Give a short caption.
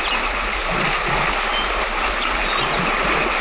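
Steady outdoor bush ambience: a constant hiss with scattered faint bird calls and chirps.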